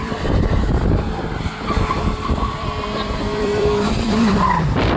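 1994 Toyota Corolla skidding with its tyres squealing and the engine running hard; near the end the engine note falls away and a louder rough noise takes over.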